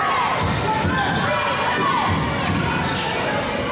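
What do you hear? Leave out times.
A basketball is dribbled on a hardwood gym floor while sneakers squeak in short bursts, all echoing in a large gym, with voices calling out.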